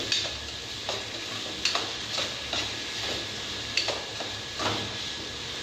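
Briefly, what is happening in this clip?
Chopped onions sizzling steadily in hot oil in a kadhai, frying toward a pinkish colour.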